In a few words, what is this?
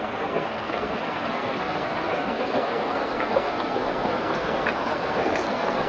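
stream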